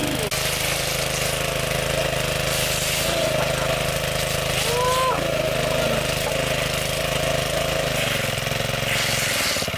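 Small engine-driven water pump running steadily under load, drawing muddy water up its suction hose and jetting it out.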